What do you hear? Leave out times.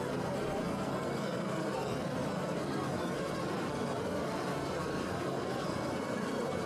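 Boeing B-17 Flying Fortress's nine-cylinder Wright R-1820 Cyclone radial engines running steadily with propellers turning, just after start while still smoking.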